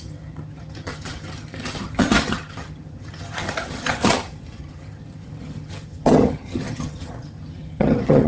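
Cardboard packaging rustling and scraping in several short bursts as a potted plant is worked out of its cardboard sleeve, the loudest burst about six seconds in.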